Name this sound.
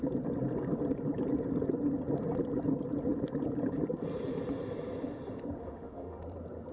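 boat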